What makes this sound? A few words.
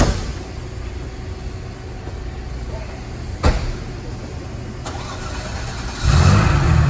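car engine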